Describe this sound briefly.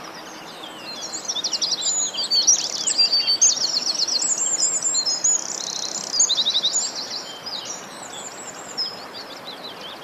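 Recorded songbird chorus: several birds singing overlapping rapid trills and chirps over a soft steady background hiss.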